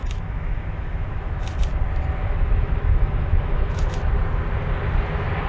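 Low rumble of a train's diesel locomotives, growing louder toward the end as the train approaches.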